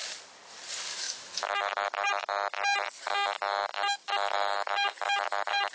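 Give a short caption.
Steps and rustling in dry leaf litter.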